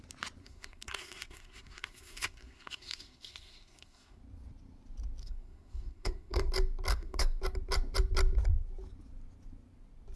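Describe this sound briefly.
Hobby knife cutting, scraping and picking at the cardboard tube and paper wrapper of a ground bloom flower firework, with scattered scratches and clicks of paper and card.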